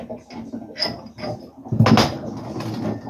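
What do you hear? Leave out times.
Metal clicks and knocks of an element wrench being fitted to and worked on the lower heating element of an electric water heater.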